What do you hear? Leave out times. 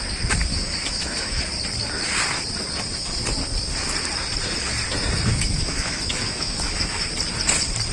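Steady high-pitched chirring of insects in the undergrowth, with soft, irregular footsteps on the brick-paved path and an occasional sharper tap.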